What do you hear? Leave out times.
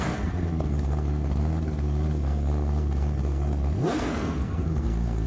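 BMW M1000RR inline-four through a full Akrapovic Evolution race exhaust, idling on the stand and blipped on the throttle in short revs.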